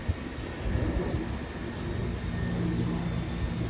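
Low, steady rumble of a motor vehicle's engine, swelling slightly after about a second and holding.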